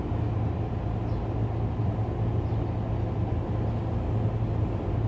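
Steady low hum over a constant background noise, unchanging throughout.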